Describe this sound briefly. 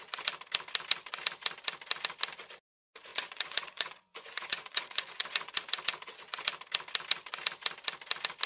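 Typewriter typing.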